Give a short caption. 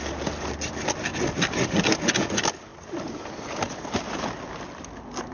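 Cauliflowers being harvested by hand: large leaves rustling and brushing, and the thick stalks cut with a knife, in a busy run of crisp rasps and snaps.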